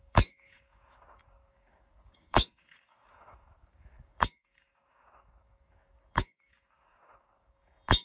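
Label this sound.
revolver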